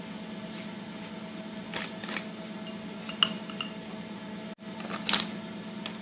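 Pastry brush dipped in a glass of beaten egg and dabbed onto dough, with a few light clinks and taps. The loudest clink, about three and a half seconds in, has a short glassy ring, all over a steady low hum.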